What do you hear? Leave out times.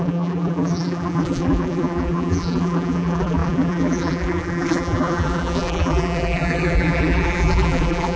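Birds calling.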